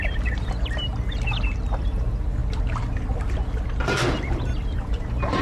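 Two short scraping noises about a second and a half apart, as a small striped plate is handled and set over a toy water channel. Under them runs a steady low hum with faint scattered chirps.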